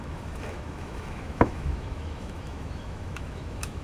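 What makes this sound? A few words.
laptop parts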